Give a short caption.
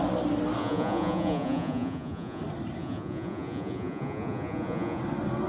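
Several 410 sprint cars racing on a dirt oval, their 410-cubic-inch V8 engines overlapping and rising and falling in pitch as they rev through the turns and down the straights.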